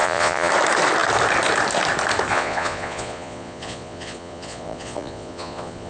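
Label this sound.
applause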